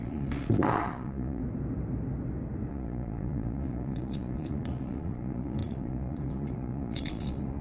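Hand wire stripper snapping through a wire's insulation with one loud snap about half a second in. Later, a ratcheting Deutsch pin crimping tool clicks several times as it crimps a male pin onto the wire.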